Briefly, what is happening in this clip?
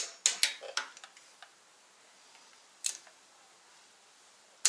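Sharp metallic clicks of a ratchet torque wrench working the water pump bolts on a bare RB25DET engine block. Two faint ticks come early.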